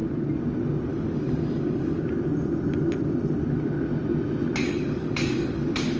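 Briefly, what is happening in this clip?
Hammer blows on red-hot rail steel, each strike a sharp clang with a high ring.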